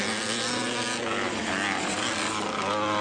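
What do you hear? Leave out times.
Several vintage motocross motorcycles racing on the track, their engine notes overlapping and repeatedly rising and falling as the riders rev up, shift and back off.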